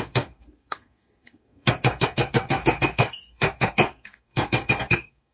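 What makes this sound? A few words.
spoon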